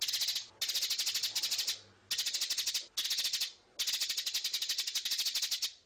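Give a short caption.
Sparrows chirping in a loud, rapid, almost unbroken stream of short chirps: a recorded lure call for trapping sparrows.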